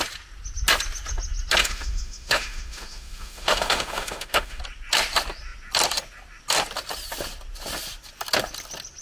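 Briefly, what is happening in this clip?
A machete chopping and splitting bamboo: sharp, irregular strikes on the cane, some in quick pairs, with short pauses between groups.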